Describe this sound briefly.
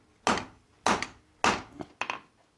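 Hand hammer striking red-hot steel on an anvil: a wrapped-eye axe blank being forged, its ears drawn to a point.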